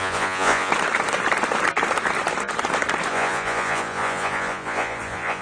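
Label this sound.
applause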